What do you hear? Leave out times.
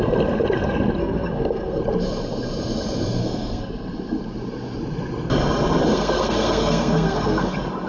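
Scuba regulator breathing heard underwater.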